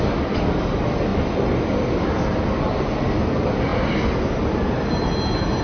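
Steady, fairly loud background noise with no clear single source, heaviest in the low and middle range; a few faint high tones come in near the end.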